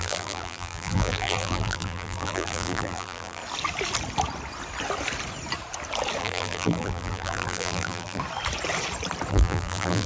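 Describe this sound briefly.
Kayak being paddled on calm water: irregular paddle splashes and drips, with scattered light knocks and clicks.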